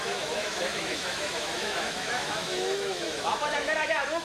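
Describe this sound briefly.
Several people's voices shouting and chattering on a cricket court.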